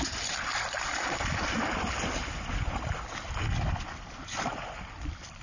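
Golden retriever splashing as it wades from a pebble beach into a river and swims out, the splashing loudest in the first couple of seconds and then fading.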